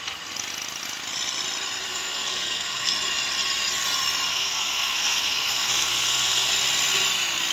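Kubota M6040SU tractor's diesel engine running under load as it hauls a trailer of rice sacks through mud, growing steadily louder as it comes close.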